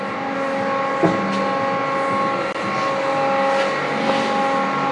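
Steady mechanical hum made of several held tones over a noisy background, with a single short knock about a second in.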